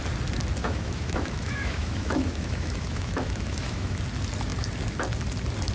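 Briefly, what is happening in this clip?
Steady rain falling on the ground.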